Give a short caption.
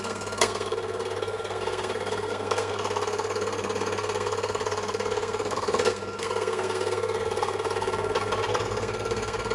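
Super 8 film projector running steadily, with an occasional sharp click.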